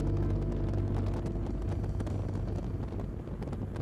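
Wind and road noise of a car driving at speed, with wind buffeting the microphone.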